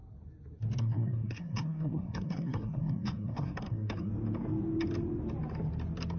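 Hand ratchet wrench clicking in short, irregular runs as it turns the nut on the rear shock absorber's upper mount, starting about half a second in, over a steady low hum.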